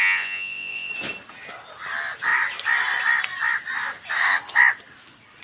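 A flock of house crows cawing, harsh overlapping caws in a quick run that is thickest between about one and a half and four and a half seconds in.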